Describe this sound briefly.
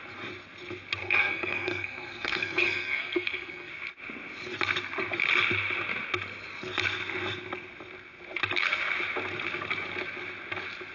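Ice hockey skate blades scraping and carving on the ice, broken by a series of sharp cracks of a hockey stick slapping pucks as shots are taken, about half a dozen loud ones spread through.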